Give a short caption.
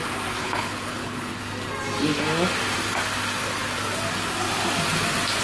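Steady sizzling hiss from a hot iron tawa, with a few light clinks of a metal spoon against an aluminium pot of batter.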